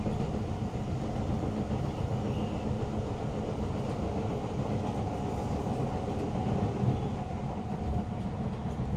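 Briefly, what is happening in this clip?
Siemens C651 metro train heard from inside a passenger car while running at speed: a continuous wheel-on-rail rumble with the traction motors' steady tones, which are loud in this car.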